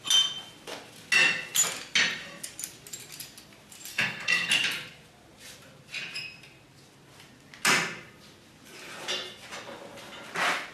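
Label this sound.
angle grinder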